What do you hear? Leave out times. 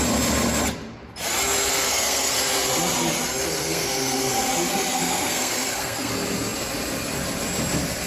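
Cordless drill running in long stretches with a steady whine, stopping briefly a few times, as it widens a hole in a minivan's tailgate to fit a rear camera.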